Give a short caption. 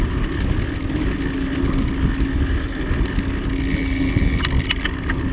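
Bicycle riding along a path: wind buffeting the microphone and tyres rolling, with a steady hum that rises slowly in pitch and a few sharp clicks.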